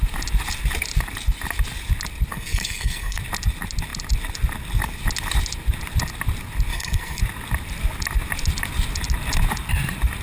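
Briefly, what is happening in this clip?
Mountain bike riding a bumpy dirt trail, heard through a chest-mounted GoPro HD Hero 2 in its housing: rapid, irregular dull thumps and rumble as the bike and rider jolt over the ground, with an occasional sharp rattle or click.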